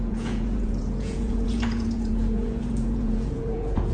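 Water running from a tap into a small plastic jug that is being rinsed out at a sink, with some splashing. A steady hum sits underneath.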